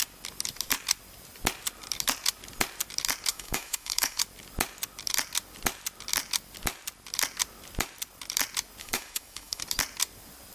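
Rapid single shots from two suppressed non-blowback airsoft pistols, an ICS BLE-PM2 Makarov running on CO2 and an MK23, about two to three sharp cracks a second with a pause of about a second near the end. The Makarov is the slightly louder of the two.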